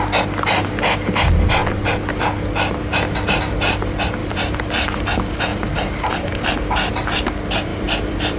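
A nursing mother dog panting quickly and steadily, about three to four breaths a second.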